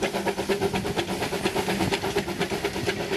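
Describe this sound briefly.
Narrow-gauge steam locomotive Baldwin 778 hauling a passenger train past, its exhaust and the coaches' wheels making a dense rapid clatter on the rails.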